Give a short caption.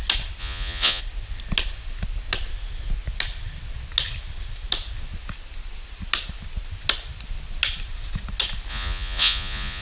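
Hatchet chopping into a fallen tree trunk.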